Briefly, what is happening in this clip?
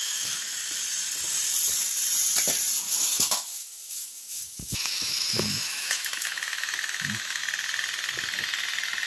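Battery-powered Thomas & Friends toy engines coupled together, their small electric motors and plastic gears whirring and rattling steadily as they strain against each other on plastic track.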